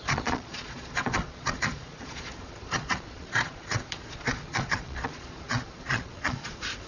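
Felting needle stabbing wool into a needle-felted head on a foam pad: faint, irregular short clicks, about two or three a second, with a couple of brief pauses.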